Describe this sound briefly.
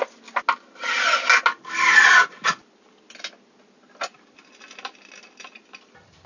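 Scattered metal clicks and knocks from handling a Hafco BD 325 bench drill press.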